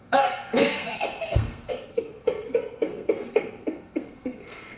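A woman laughing hard in a run of short, even bursts, about four a second, dying away near the end, with a low thump about one and a half seconds in.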